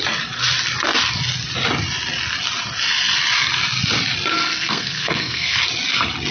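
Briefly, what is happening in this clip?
Wooden spatula stirring and scraping fried rice around a metal wok, with irregular knocks against the pan over the faint sizzle of the rice frying.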